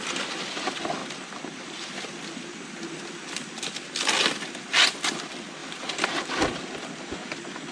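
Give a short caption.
Palm fronds rustling and crackling as they are handled and laid over a wooden pole frame.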